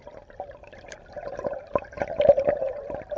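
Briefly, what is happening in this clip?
Water rushing and gurgling as picked up by a submerged camera.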